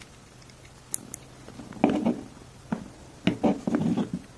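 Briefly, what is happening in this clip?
Handling sounds of a small round circuit board.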